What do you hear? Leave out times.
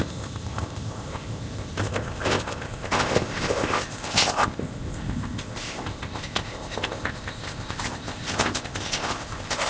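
Footsteps crunching on gravel and the clatter of folding camping furniture being handled and set down: scattered clicks and knocks of metal and wood frames, with a few louder crunchy stretches.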